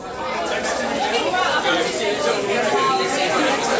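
Indistinct chatter of many voices talking at once, getting louder about half a second in.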